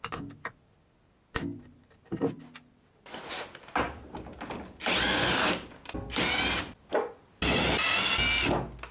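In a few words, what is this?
hammer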